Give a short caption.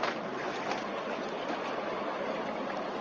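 Steady wash of water lapping along the shore as a large ship passes offshore.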